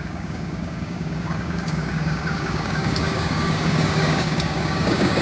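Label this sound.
diesel locomotive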